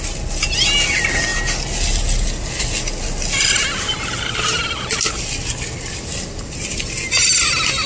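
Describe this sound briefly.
Street cats moving about on a board on the ground.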